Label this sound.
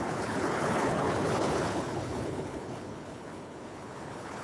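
ocean waves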